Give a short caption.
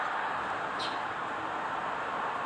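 Steady outdoor background hiss.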